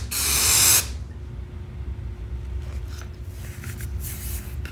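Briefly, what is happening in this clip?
Aerosol spray adhesive hissing out of the can in three short bursts, one after another. Faint rustling and handling of foam padding and fabric follows.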